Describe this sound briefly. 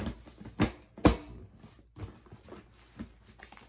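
Black plastic lid being pushed down and snapped onto an overfull clear plastic storage tote: a run of sharp plastic knocks and clicks.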